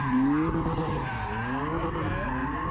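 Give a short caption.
Car tyres screeching continuously as a car spins them at speed, its engine revving hard, the pitch dipping and climbing back over and over.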